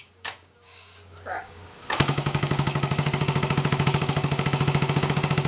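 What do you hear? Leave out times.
1975 Honda CB125S single-cylinder four-stroke engine, just started after years of sitting, firing in short uneven bursts that die away several times.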